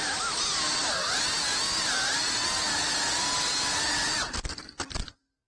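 Cinewhoop FPV drone's brushless motors and propellers whining, the pitch rising and falling with the throttle. About four and a half seconds in there is a quick cluster of knocks, then the motor sound cuts off suddenly as the drone comes to rest.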